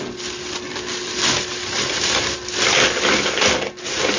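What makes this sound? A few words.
plastic wrap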